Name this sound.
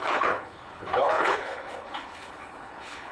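plastic packaging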